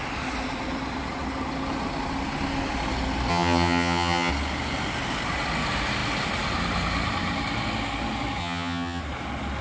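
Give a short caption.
Diesel coach bus engine running as the coach pulls out and drives away, with a steady low rumble.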